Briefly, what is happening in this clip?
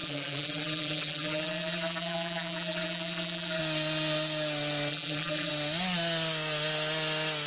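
Echo CS-590 two-stroke chainsaw, with a 25-inch bar and 3/8 chain on an 8-pin rim sprocket, being tested in a cut.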